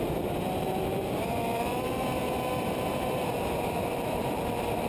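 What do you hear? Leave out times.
Radio-controlled model airplane's motor and propeller heard from an onboard camera: a steady whine over heavy wind rush.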